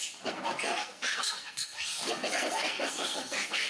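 Animal cries, a run of rough, harsh calls in quick succession throughout.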